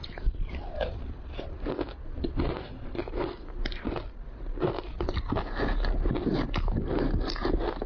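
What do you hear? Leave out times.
Close-miked crunching and chewing of crushed ice mixed with matcha and milk powder: a dense, continuous run of crisp cracks and crunches. A wooden spoon scoops through the ice in a plastic bowl between bites.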